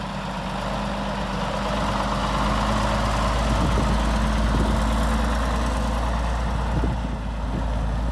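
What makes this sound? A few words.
truck engine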